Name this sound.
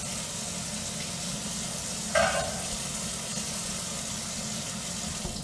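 water tap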